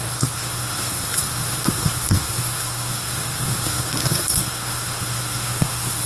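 Baby sulcata tortoises biting and tearing leafy greens: faint, scattered crisp clicks and crunches. The loudest comes about two seconds in, with a close pair about four and a half seconds in.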